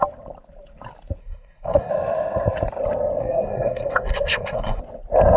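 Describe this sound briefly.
Muffled underwater noise picked up by an action camera in a waterproof housing.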